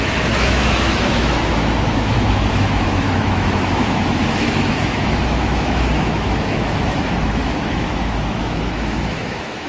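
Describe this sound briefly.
Wet-road traffic in the rain: cars swish past one after another, each swelling and fading, over a steady hiss of rain.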